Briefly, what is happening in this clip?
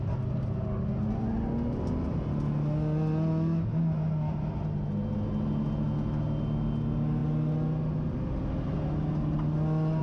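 Race car engine heard from inside the cabin, running hard at high revs.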